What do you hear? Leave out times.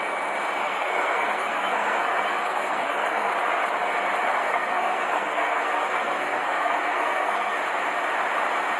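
Honda Hornet 250 motorcycle engine running steadily while riding, under a constant rush of wind and road noise.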